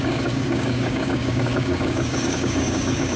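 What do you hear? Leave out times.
Metal lathe starting up and running steadily, the chuck spinning while the tool takes a light turning cut on a metal cap, curling off chips.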